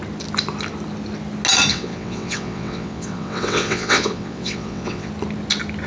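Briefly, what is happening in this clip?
Close-up eating sounds: slurping and chewing ramen noodles and mussels, with wet mouth clicks and a few loud sharp clicks. A steady low hum runs underneath.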